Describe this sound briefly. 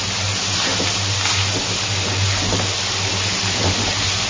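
Corned beef and chopped vegetables sizzling in a nonstick wok as a wooden spatula stirs and scrapes through them, with scattered light knocks of the spatula on the pan. A steady low hum runs underneath.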